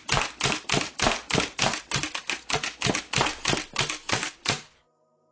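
Orion Blasters Lynx, a 3D-printed pump-action bullpup springer foam blaster, being slam-fired: the pump is worked rapidly with the trigger held, so each stroke cocks and fires a dart. It makes a fast, even run of sharp clacks that stops about four and a half seconds in.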